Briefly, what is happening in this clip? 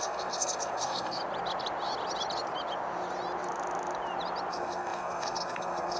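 Swallows twittering: a busy, continuous stream of quick high chirps over steady background noise.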